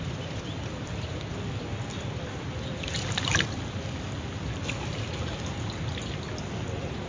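Shallow swamp water splashing briefly about halfway through as it is stirred by a wading angler, over a faint steady background.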